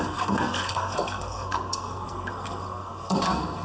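The last precooked hominy kernels drop from a metal colander into a stainless stockpot of water, with water dripping. The colander clinks and knocks against the pot several times, the loudest knock coming a little past three seconds in.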